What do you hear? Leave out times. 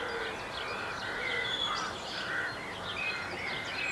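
Songbirds chirping and singing, many short calls overlapping throughout, over a steady low background of town noise.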